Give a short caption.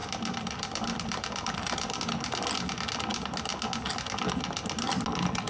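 Victor single-barrel two-spring phonograph motor being wound by hand crank: its ratchet catch clicks rapidly and evenly over the teeth of the winding gear, which let the crank turn only one way, as the two mainsprings are wound up.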